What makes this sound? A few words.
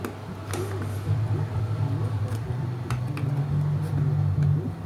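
handling clicks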